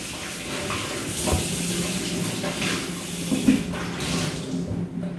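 Kitchen tap running into a stainless-steel sink as a cloth is rinsed under the stream; the water stops about four seconds in. A short knock sounds just before it stops.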